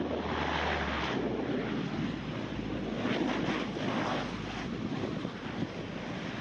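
De Havilland Canada Dash 8-300's twin turboprop engines running as the airliner rolls out along the runway after landing, with a low drone that drops in pitch about a second in. Heavy wind noise on the microphone.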